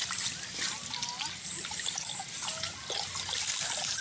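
Hands groping and sloshing in shallow muddy water while feeling for fish, with irregular small splashes and trickles.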